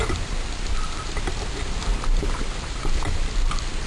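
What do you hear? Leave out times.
Underwater water noise around the camera.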